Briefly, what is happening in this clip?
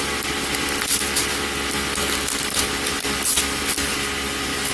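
Small scissors snipping through several layers of accordion-folded paper in short, irregular clips, over a faint steady hum.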